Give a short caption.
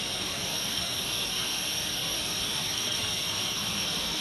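Panavia Tornado's Rolls-Royce RB199 turbofan engines running on the ground, a steady jet rush with a high-pitched whine.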